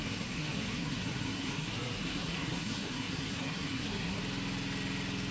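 Small petrol engine of a portable water pump running steadily, pumping the water out of a well. The sound breaks off for a moment near the end.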